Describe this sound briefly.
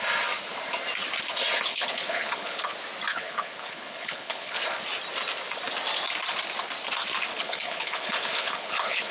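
Metal spoon clicking and scraping on a steel plate, with chewing, in a run of soft, irregular little clicks as a meal is eaten.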